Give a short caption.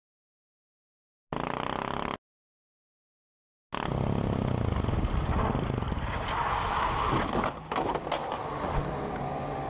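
Motorcycle engine running steadily under way, recorded from the rider's helmet camera.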